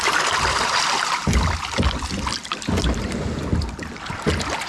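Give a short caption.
Water sloshing around a kayak, broken by several irregular knocks and thumps as a rock scoop is worked to pry loose a stone stuck on the lake bottom.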